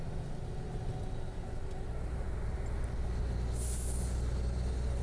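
Truck's diesel engine droning steadily, heard from inside the cab; the drone grows stronger about one and a half seconds in. About three and a half seconds in there is a short, sharp hiss of released compressed air, followed by a faint high whine.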